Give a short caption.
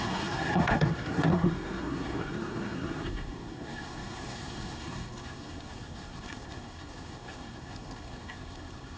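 Tomato sauce simmering and bubbling in a ceramic frying pan on a gas stove.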